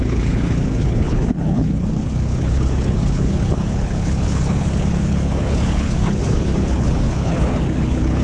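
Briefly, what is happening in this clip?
Racing go-kart engine running hard at speed, heard from onboard, its note shifting up and down through the corners, with a hiss of wind across the microphone.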